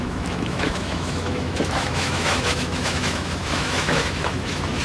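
Footsteps and shuffling of a person and a leashed dog moving along, a run of soft, irregular scuffs.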